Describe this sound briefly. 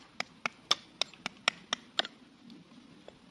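Cold Steel Trail Hawk tomahawk, held choked up at the head, making rapid light chops into a small stick resting on a stump.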